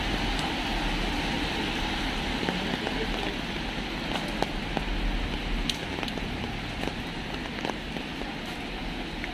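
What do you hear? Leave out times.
Steady rain falling on a city street, a hiss with many small drop clicks.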